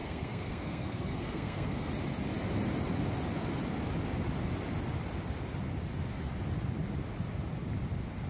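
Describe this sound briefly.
Heavy storm surf, waves about 12 feet, breaking and washing up over the rocks at the foot of a seawall.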